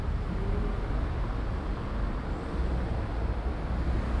Brussels, Rue du Bailly / Parvis de la Trinité.
Bells, birds, trams and unfortunately too many cars.
Ixelles, Belgium, 13 May 2011